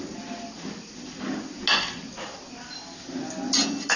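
Metal serving ladle clinking against a stainless steel pot and plate while food is dished out. There is one sharp clink about two seconds in and a quick run of three near the end.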